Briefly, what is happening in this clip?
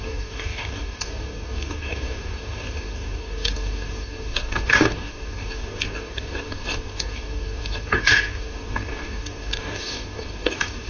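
Close-miked chewing and biting of okra stew with lamb and rice.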